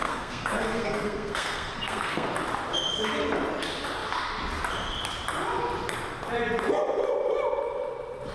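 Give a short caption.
Table tennis ball being struck back and forth in rallies.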